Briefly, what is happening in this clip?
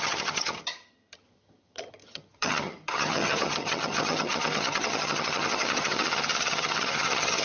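Reciprocating saw with a 12-inch carbide metal-cutting blade cutting through wooden handle scales on a steel cleaver tang. It runs in four long stretches with short stops between.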